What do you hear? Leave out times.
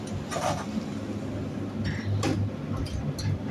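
Elevator car travelling down: a steady low mechanical rumble and hum with a few clicks.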